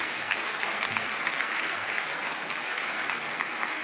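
Audience applauding steadily, a room full of seated listeners clapping.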